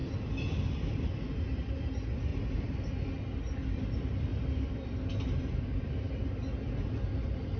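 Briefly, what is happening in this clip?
Double-stack intermodal freight train rolling past, a steady rumble of steel wheels on the rails, with a few brief high squeals from the wheels.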